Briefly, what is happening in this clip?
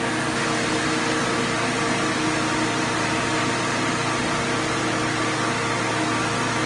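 Boat lift's engine running steadily with a low hum and several held tones while it lowers a boat in its slings into the water.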